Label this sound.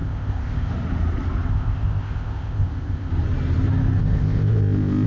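road traffic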